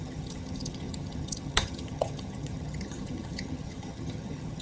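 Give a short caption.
Miniature schnauzer puppy chewing and gnawing a raw chicken drumstick.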